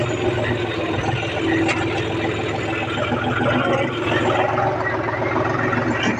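John Deere 5050D tractor's three-cylinder diesel engine running steadily, heard close up from the driver's seat.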